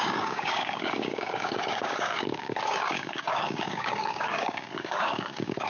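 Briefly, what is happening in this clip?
Ice skate blades scraping and gliding over rough, snow-dusted natural ice, in a continuous run of irregular strokes.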